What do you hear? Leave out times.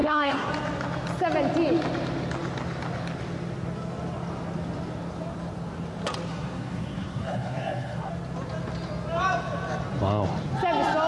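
Arena crowd noise in a large indoor hall.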